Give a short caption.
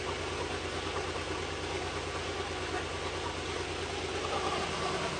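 Freshly rebuilt Komatsu SAA6D170E-5 six-cylinder turbocharged diesel running steadily at idle on a test stand.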